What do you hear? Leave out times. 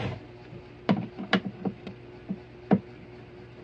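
Handling noises: scattered sharp clicks and knocks.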